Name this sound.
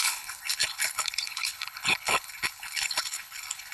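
air rifle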